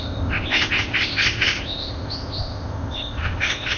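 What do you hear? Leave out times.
Small songbirds chirping in quick runs of short, high notes, coming in several bouts.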